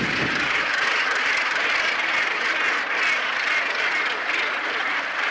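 Northern gannet breeding colony: thousands of birds calling at once in a dense, steady din.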